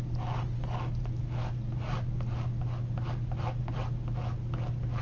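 White chalk scratching across a toned canvas in short quick strokes, about three a second, with a steady low hum underneath.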